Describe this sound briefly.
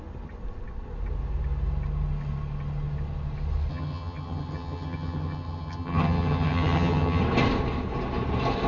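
Dashcam audio of road traffic: the low rumble of a heavy multi-axle military truck crossing the junction.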